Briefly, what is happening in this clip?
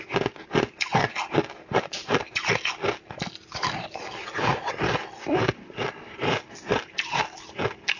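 Close-miked crunching and chewing of pink-coloured ice: a rapid, almost unbroken run of crisp crunches as the ice is bitten and ground between the teeth.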